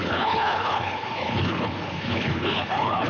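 Pitch sound of a live professional football match: a steady noise from the ground with a few faint shouts from the field, once about half a second in and again near the end.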